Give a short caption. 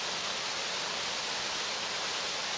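A steady rush of water from a wall fountain's falling curtain splashing into its pool.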